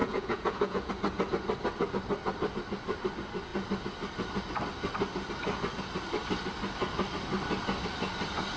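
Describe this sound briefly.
Narrow-gauge Hunslet saddle-tank steam locomotive working a passenger train, its exhaust beating in a steady rhythm that grows louder as it approaches.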